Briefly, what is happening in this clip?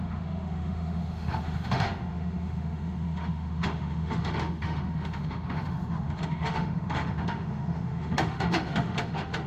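Tata Hitachi tracked excavator's diesel engine running steadily under load, with frequent clanks and knocks from the bucket and tracks working stony ground.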